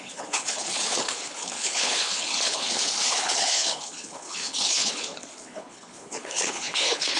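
Water-filled plastic fish bags crinkling and rustling as they are handled, with slight sloshing and a few sharp crackles and knocks.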